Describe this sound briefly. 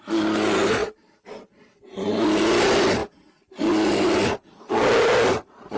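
Sloth bears roaring.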